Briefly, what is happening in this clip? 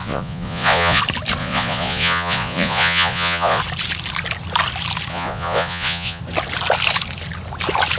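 Bare feet wading through a shallow muddy water channel: irregular splashes and sloshing of water, step after step.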